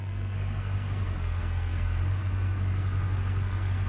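Sany SY60C mini excavator's diesel engine running steadily, a low even hum.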